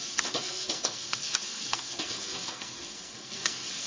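Eating sounds: forks clicking and scraping against a ceramic plate of chow mein, with close-up chewing. The clicks come irregularly, several a second.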